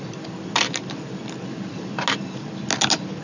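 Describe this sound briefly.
LEGO bricks clicking and clattering as they are handled and pressed together: scattered sharp plastic clicks.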